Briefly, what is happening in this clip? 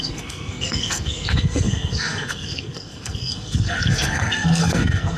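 Chicks peeping in many short, high chirps.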